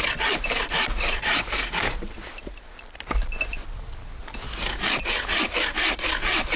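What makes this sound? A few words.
saw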